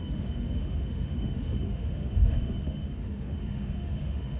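Steady low rumble and hum inside the cabin of an Airbus A350-900 as it is pushed back, with a single dull thump a little over two seconds in.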